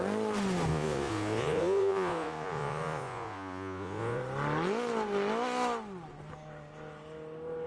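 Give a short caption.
Ferrari 488 GTB's twin-turbo V8 through an Akrapovic exhaust, revving up and down over and over as the car drifts on a wet track.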